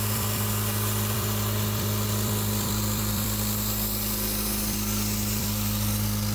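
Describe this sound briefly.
Twin-lobe Roots blower of a cement bulker unloading system running steadily: a deep, even hum with a loud hiss of rushing air as it blows cement powder through the hose into the silo.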